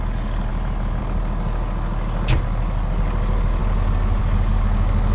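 Tractor engine idling steadily, with a single sharp knock about two seconds in.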